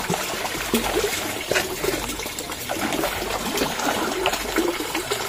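Water trickling steadily, a continuous light run of liquid with no single loud event.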